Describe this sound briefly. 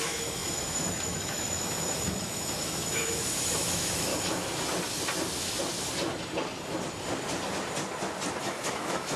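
Cab sound of the FS Gr. 625 steam locomotive running slowly in a shunting move: a steady hiss of steam with scattered knocks and clanks from the running gear and the rails.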